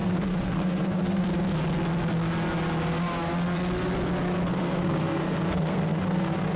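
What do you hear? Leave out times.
Engines of a pack of hatchback hot rod race cars running hard together in a race: a loud, continuous drone of overlapping engine notes that waver as the cars lap.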